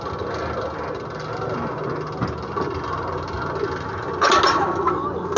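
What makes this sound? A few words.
clatter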